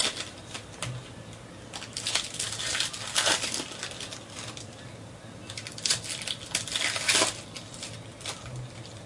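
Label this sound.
foil wrapper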